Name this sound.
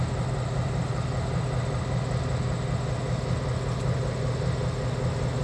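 diesel locomotive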